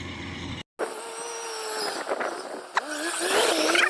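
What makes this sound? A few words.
farm vehicle engine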